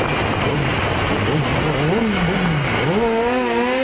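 Motorcycle engine revving while riding, over steady wind and road noise. Its pitch rises and falls twice, then holds near the end.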